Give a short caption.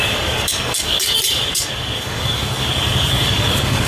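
Steady low street-traffic rumble.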